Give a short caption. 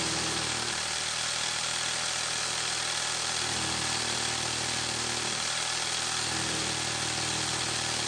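Small hobby electric motor on a model well-drilling rig running steadily, spinning a screw auger down into sand.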